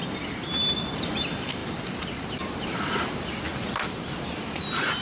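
Outdoor ambience with birds chirping in short, high calls and glides. About four seconds in there is a single sharp knock, the loudest sound, with a fainter one just before the five-second mark.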